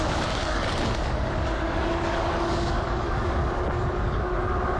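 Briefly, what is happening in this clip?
Riding a bicycle in the rain: wind rushes over the microphone and the tyres hiss on the wet road. A steady hum slowly rises and falls in pitch.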